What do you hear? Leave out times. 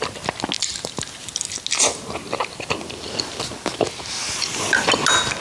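Chewing and mouth sounds of someone eating steamed rice and braised catfish, with chopsticks clicking and scraping against a ceramic rice bowl in many short, sharp ticks.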